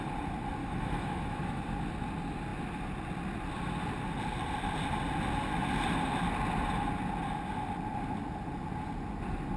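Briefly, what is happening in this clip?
Wind rushing over the camera's microphone during a paraglider's winch-towed launch and climb.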